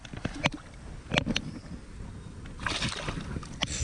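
A largemouth bass being let go into shallow pond water, with a brief splash about three seconds in, over a steady low rumble and a few sharp clicks.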